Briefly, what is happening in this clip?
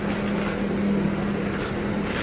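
Hands scooping and pressing damp tofu pulp into a plastic-lined bucket, the plastic sheet crinkling.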